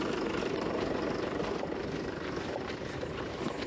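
A tractor engine running steadily, slowly growing fainter, with a few faint crunching steps in snow.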